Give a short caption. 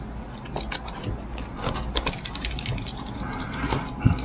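Light metallic clicks and jingles from a Swiss Army knife Spartan being handled as its corkscrew is worked under a tight paracord knot.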